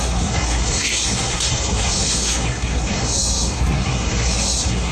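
Insects chirping faintly in short high buzzes every second or so, over quiet outdoor background noise.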